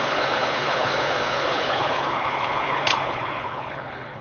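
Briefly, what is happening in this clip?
Electric heat gun blowing hot air at about 460 degrees onto the heat-shrink insulation sleeve of a crimped ring terminal, shrinking it. There is a steady hiss of air.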